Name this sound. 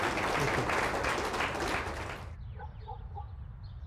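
applause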